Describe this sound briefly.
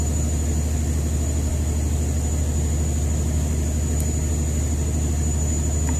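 Fishing boat's engine running steadily.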